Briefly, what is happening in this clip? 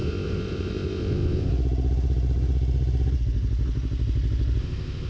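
Motorcycle engine running, loud and steady, with its note changing a few times.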